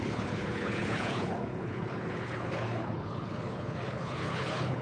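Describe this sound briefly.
A stream of motorcycles passing close by one after another, each engine note swelling and changing pitch as the bike goes by, with no break between them.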